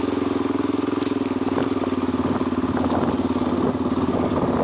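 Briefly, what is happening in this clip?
ATV engine running steadily while the machine travels over a rough dirt track.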